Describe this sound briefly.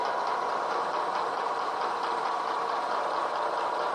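Vertical milling machine taking a slow cut in a bronze casting with a large, dull end mill: a steady motor-and-spindle hum with a fast, even chatter from the cutter.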